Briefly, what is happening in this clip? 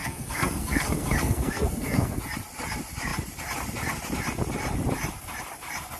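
Miniature 15-inch gauge steam locomotive River Mite hauling its train out of the station.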